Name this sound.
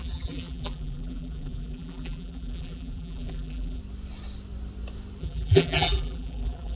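repair tools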